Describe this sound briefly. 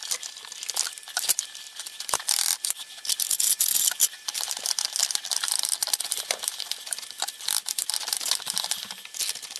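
Rusty cast-iron parts and steel hand tools of a McCormick-Deering sickle blade grinder clinking, tapping and scraping against each other and the workbench as the grinder is taken apart by hand, in irregular clicks throughout.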